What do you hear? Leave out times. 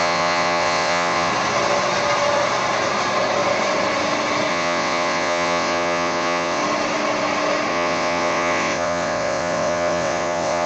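Small peanut-oil refinery plant running, giving a loud, steady rushing whir.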